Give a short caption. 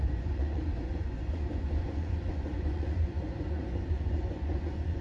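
A freight train's open box wagons rolling past close by, with a steady heavy rumble and clatter of wheels on the rails.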